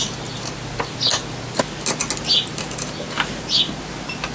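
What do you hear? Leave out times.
Irregular small clicks and short scratchy scrapes as a smashed gas-discharge display and its foam are worked loose by hand from a multimeter's front panel.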